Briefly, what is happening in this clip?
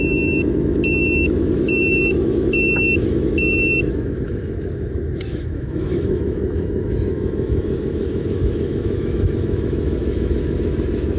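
Simulated diesel truck engine sound from the 1/14 Tamiya Mercedes dump truck's sound unit, running steadily.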